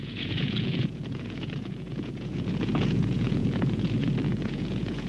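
A house fire burning: a dense low rumble packed with crackles, growing louder in the second half.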